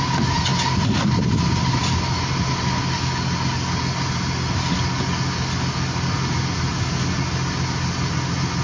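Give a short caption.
A fishing boat's engine running steadily with a low drone, a thin whine coming and going above it. Scattered thuds and knocks of the net and gear being handled on deck.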